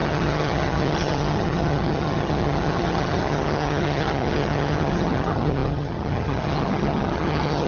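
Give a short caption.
Diesel engines of a crawler bulldozer and dump trucks running under load, a continuous deep machine noise that rises and falls unevenly.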